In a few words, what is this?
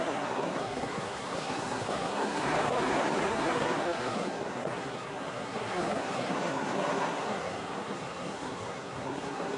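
rushing noise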